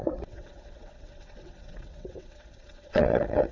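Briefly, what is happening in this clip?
Underwater sound of a night spearfishing dive, heard from below the surface: muffled water movement over a steady low hum, broken by several sharp knocks.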